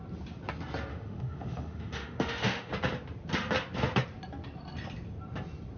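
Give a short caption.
Stainless-steel cookware clinking and clattering on a bánh cuốn steamer pot: a few light clinks of the ladle.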